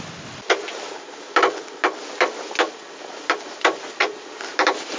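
Light, irregular clicks of a stylus tapping on a large touchscreen display, about ten taps in a few seconds.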